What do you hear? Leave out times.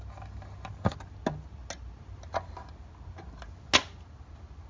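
A metal paint can being handled and its lid pried off: scattered clicks and knocks of metal on metal.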